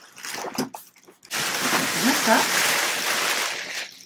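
Thin plastic packaging bag crinkling loudly as it is pulled off a padded softbox carrying bag. It starts about one and a half seconds in and runs for over two seconds, after a few soft knocks of handling.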